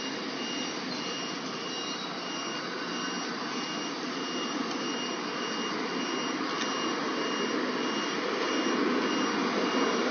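Steady outdoor background rumble that grows louder over the last few seconds, with a thin, high, steady insect drone above it.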